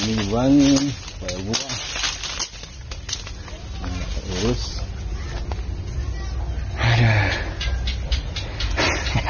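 Short wordless bursts of a man's voice, with scattered clicks and rustling between them, over a steady high hiss.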